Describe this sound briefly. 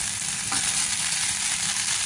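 Chicken pieces sizzling steadily in a nonstick frying pan on a butane camp stove, with occasional clicks and scrapes of silicone tongs stirring them against the pan.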